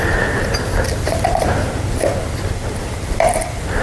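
A handful of light, separate clicks and clinks from metal car parts and tools being handled during a thermostat housing swap, over a faint low hum.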